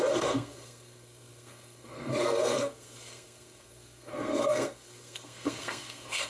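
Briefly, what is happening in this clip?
Fine No. 4 cut barrette file rasping across the outside of a ring shank, taking off excess solder.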